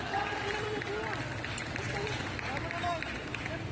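Players running on an indoor basketball court: a quick run of footsteps on the hardwood floor, with voices calling out and the chatter of onlookers in the hall.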